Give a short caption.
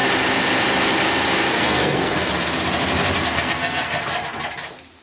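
A freshly repaired engine-driven generator set runs steadily.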